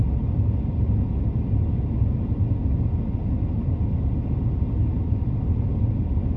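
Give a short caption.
Car cabin noise while driving: a steady low rumble of tyres and engine, heard from inside the car.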